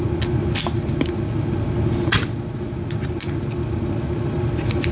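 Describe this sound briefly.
Light metallic clicks and clinks of a brass padlock cylinder and plug being handled while the lock is taken apart with a plug follower, scattered irregularly.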